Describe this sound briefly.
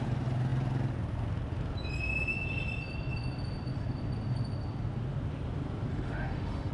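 City street traffic: a steady low engine rumble from vehicles, with indistinct voices of people in the background.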